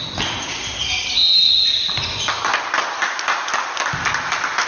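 Basketball game sounds: a referee's whistle blows once, briefly, about one and a half seconds in. After it comes a quick run of sharp knocks from the ball bouncing and players on the court, with voices around.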